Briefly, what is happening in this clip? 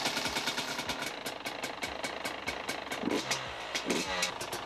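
Two-stroke dirt bike engine starting and running.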